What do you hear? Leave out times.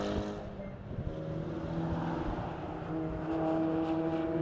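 Race car engine running hard around a circuit. The pitch climbs and drops again and again as the car accelerates, shifts gear and lifts off for corners.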